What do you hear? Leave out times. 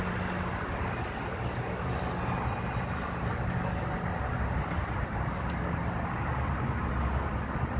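Nissan D21 pickup's 2.0-litre four-cylinder engine idling steadily.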